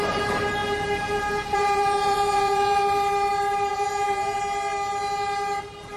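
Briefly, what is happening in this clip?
Ship's horn sounding one long, steady blast.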